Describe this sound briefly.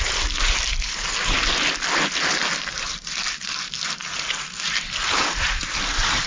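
A bare hand rubbing and scraping wet cow-dung-and-soil plaster over an earthen floor, a gritty rasp repeated in quick strokes.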